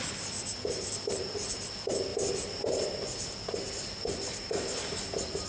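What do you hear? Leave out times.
Marker pen squeaking on a whiteboard in short separate strokes as words are written.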